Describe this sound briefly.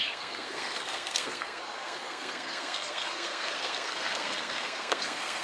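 Steady, faint rush of flowing river water.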